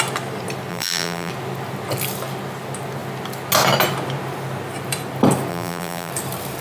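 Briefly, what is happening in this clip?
Kitchen clatter as lemon halves are juiced with a handheld lemon squeezer.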